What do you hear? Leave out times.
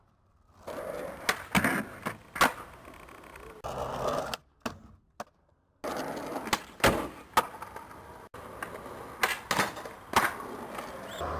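Skateboard wheels rolling on concrete, broken again and again by sharp clacks of the tail popping and the board landing, as one trick follows another. The rolling cuts out briefly several times.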